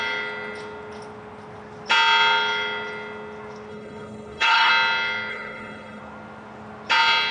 Soundscapes > Other
Bell chimes of St. John’s Church (Jaani Kirik) in Tallinn, Estonia. Recorded at 11:00 on January 20, 2026. Recorded using a Sound Devices MixPre-6 II and a Schoeps MiniCMIT GR microphone. N.Asst was set to -7 dB. The recording was made outdoors in front of St. John’s Church at Vabaduse Square, Tallinn. Air temperature at the time of recording was -7°C. ### 🇪🇪 Eesti keeles Tallinna Jaani kiriku kellamäng kell 11:00 20.jaanuaril 2026.a. Sound Devices MixPre-6 II; Schoeps MiniCMIT GR N.Asst oli -7 dB Temperatuur väljas -7 kraadi C Tallinnas, Jaani kiriku ees Vabaduse väljakul.
bells, chimes, ambien, bell